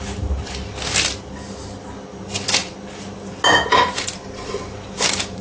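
Silicone pastry brush dabbing melted butter onto rolled yufka pastry on a paper-lined baking tray, making soft brushing swishes. A little over three seconds in come two sharp clinks, a fraction of a second apart, of the brush or cookware against the frying pan holding the butter.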